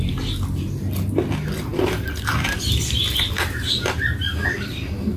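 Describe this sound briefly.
Eating sounds: fingers mixing and squishing soft starchy rice on a metal plate, with chewing and many small wet mouth clicks, over a low steady hum.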